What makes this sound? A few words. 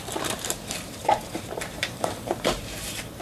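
plastic wrap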